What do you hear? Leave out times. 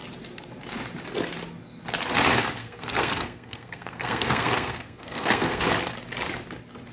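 Clear plastic bag crinkling and rustling in several bursts as a turbocharger is pulled out of it by hand.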